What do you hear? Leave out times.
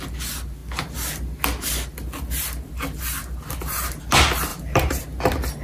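Large kitchen knife cutting down through rolled, unbaked phyllo pastry in a metal sheet pan: a string of soft crunching taps.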